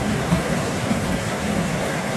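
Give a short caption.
Steady rushing water of a rocky mountain stream and its small waterfalls pouring over boulders.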